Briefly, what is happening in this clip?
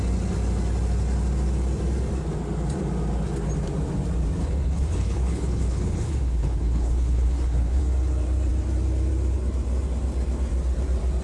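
1972 Ford Bronco's 302 V8 engine running as the truck drives at low speed, its note rising and falling with the throttle.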